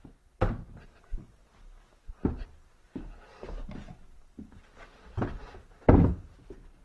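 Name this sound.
power drill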